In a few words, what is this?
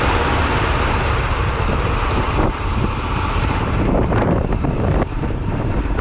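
wind noise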